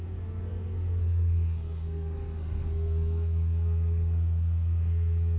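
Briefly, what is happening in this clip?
1999 Toyota Surf's gasoline engine idling with a steady low drone, heard from underneath the truck. It is pretty loud, a sign that the exhaust needs repair.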